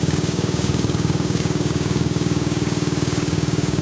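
Steady engine drone of the motorboat towing an inflatable banana boat at speed, with a fast, even throb and a haze of wind and water noise above it.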